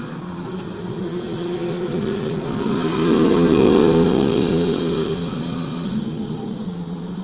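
SSR 110cc pit bike's single-cylinder four-stroke engine running as the bike rides by on the street, loudest about three and a half seconds in. Its pitch drops between about five and a half and six and a half seconds in, then picks up again.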